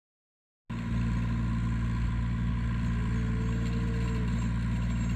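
Compact tractor engine running steadily as it drives a rear rotary tiller through a paddock, starting suddenly about half a second in.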